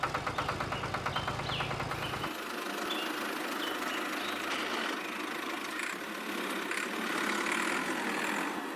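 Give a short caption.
Steady engine-like running with a fast chugging rhythm, the drive sound of a homemade toy tractor pulling a trolley.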